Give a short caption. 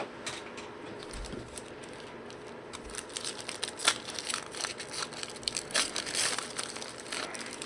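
Foil trading-card pack wrappers crinkling and tearing, with cards being handled, sharp little clicks and rustles scattered throughout.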